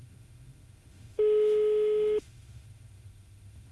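Telephone ringback tone heard over the phone line: one steady tone about a second long, the ring of an outgoing call not yet answered.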